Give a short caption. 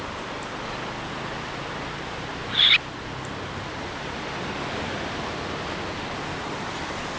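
Ocean surf breaking and washing up a sand beach, with wind buffeting the microphone.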